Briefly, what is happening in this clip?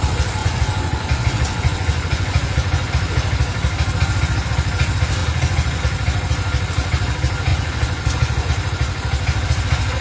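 Small engine running steadily at an even speed.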